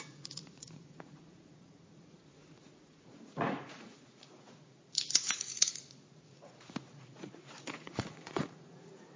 garlic press mincer